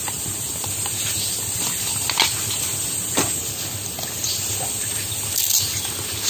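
Handling noises over a quiet steady background hiss: a few sharp clicks and knocks, two close together about two seconds in and a short cluster near the end.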